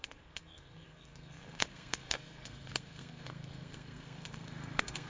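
A bundle of dry grass being lit and crackling as it catches, with scattered sharp snaps, several more near the end, over a steady low hum.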